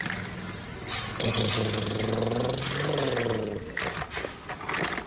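Plastic toy cars and trucks knocking and clattering against each other and the plastic basin as they are picked out, with several sharp knocks in the second half, the loudest about four and a half seconds in. Before the knocks, a person's drawn-out vocal sound runs for about two seconds, rising and then falling in pitch.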